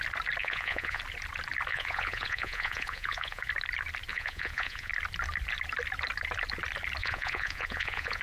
Griūtys, Lithuania, hydrophone under ice
hydrophone laying on some underwater layer of ice
1 March 2019, 15:40